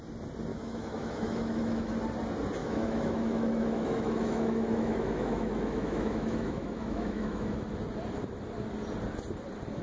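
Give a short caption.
Close passing of two trains: the coaches of an oncoming express run past on the next track with a steady rushing roar of wheels on rails and wind.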